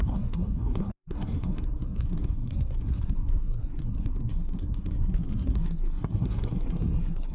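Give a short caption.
A car driving: a steady low rumble of road and engine noise with many small clicks and rattles.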